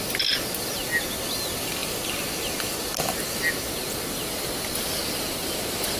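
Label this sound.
outdoor ambience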